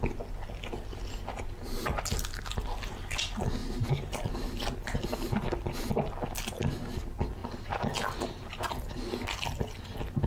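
Close-miked biting and chewing of a turkey cheeseburger in a soft bun dipped in red sauce: a steady string of short mouth clicks and chews, the sharpest about three seconds in.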